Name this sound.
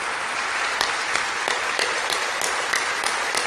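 applause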